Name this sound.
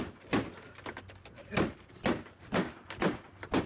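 hammer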